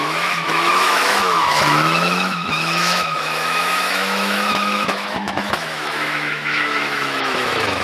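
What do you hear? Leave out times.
Volvo 940 doing a burnout in tyre smoke: the engine is held at high revs while the rear tyres squeal and skid.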